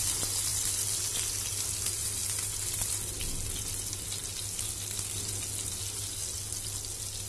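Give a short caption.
Seer fish steaks shallow-frying in hot oil in a pan as they are turned over, giving a steady sizzle.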